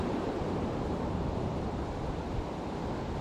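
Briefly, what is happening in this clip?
Steady rush of sea surf and wind, with wind buffeting the microphone.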